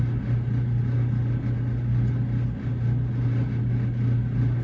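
Steady low hum with a faint hiss underneath, the constant background noise of a small room; no distinct events.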